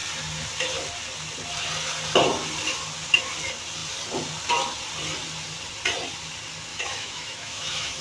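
A spatula scraping and knocking against a wok, stirring sliced tempe and jengkol, in irregular strokes about once a second over a light sizzle.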